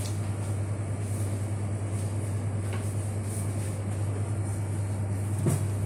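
Steady low electrical hum under room noise, with faint clicks and one knock near the end.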